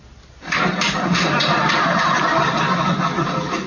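TV sound cuts out for about half a second at a channel change, then the new channel's sitcom crowd scene comes in as a steady crowd noise from the TV speaker.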